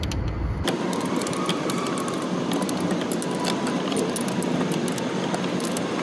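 Hands working on the diesel fuel hose fittings of a Td5 engine: scattered small clicks and rattles of the fittings over a faint steady hiss.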